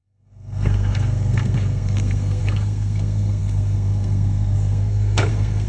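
Kubota KX71 mini excavator's diesel engine running steadily under load as it digs, with scattered knocks and cracks as the bucket tears out soil and roots, and one sharper knock near the end. The sound drops out briefly just after the start, then fades back in.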